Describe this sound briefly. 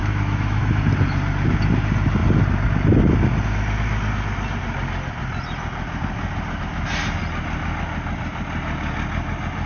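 Dump truck's diesel engine running as the truck drives over rough ground.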